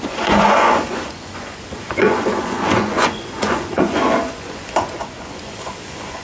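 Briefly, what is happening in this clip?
Plastic cutting plates and a cutting mat being laid and shifted on the platform of a Sizzix Big Shot Pro manual die-cutting machine: a few sharp clacks.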